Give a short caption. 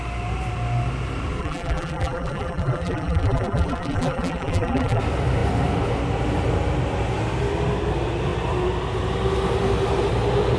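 Tokyu 5080 series electric train heard from inside the car, pulling away: the VVVF inverter and traction motor whine climbs steadily in pitch as the train gathers speed. The rumble of the wheels grows louder with it.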